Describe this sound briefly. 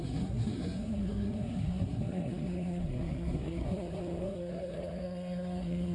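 Lola Mk1 sports-racer's Coventry Climax four-cylinder engine heard onboard from the open cockpit, running at fairly steady revs over wind rush.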